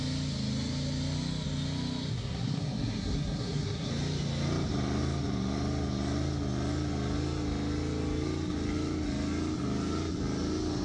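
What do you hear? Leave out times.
Classic pickup truck's engine held at high revs through a long burnout, its pitch wavering slightly up and down, with the rear tyres spinning and smoking on the pad.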